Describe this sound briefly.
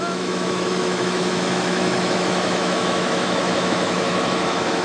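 A small engine running steadily at a constant speed: an even mechanical drone with a fixed low hum that does not rise or fall.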